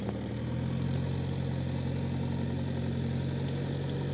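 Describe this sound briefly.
Diesel engines of a JCB backhoe loader and a tractor working in a river to move a loaded tractor-trailer stuck in the water, revving up, holding and dropping back again several times. A few sharp knocks sound over the engine noise.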